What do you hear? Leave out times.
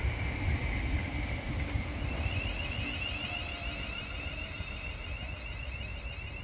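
Class 350 electric multiple unit pulling away from the platform, with a low rumble and a high electric whine from its traction equipment as it accelerates.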